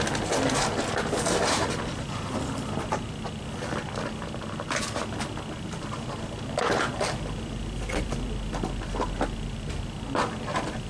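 Scattered light clicks and rustles of a Pokémon theme deck's packaging being opened carefully by hand, with the clearest clicks about four and a half and six and a half seconds in.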